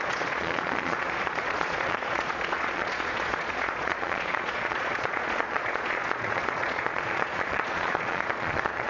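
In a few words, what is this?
applause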